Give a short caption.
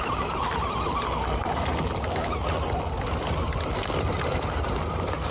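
TRX4-clone RC crawler truck driving over stony ground.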